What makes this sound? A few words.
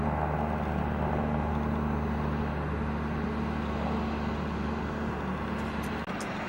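engine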